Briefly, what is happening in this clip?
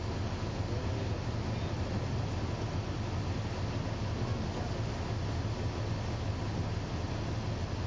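Cabin of a NABI 40-foot transit bus running, heard from on board. The Cummins ISL9 diesel and road noise make a steady low drone, and the ZF Ecolife automatic transmission runs quietly, without whine.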